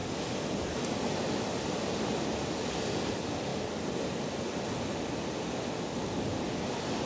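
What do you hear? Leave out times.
Rough sea surf churning and breaking over shoreline rocks: a steady rush of water.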